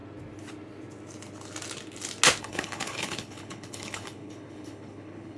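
Trading card pack wrapper being torn open and crinkled by hand: a run of sharp crackles starting about one and a half seconds in and lasting some two and a half seconds, with the loudest tear about halfway through.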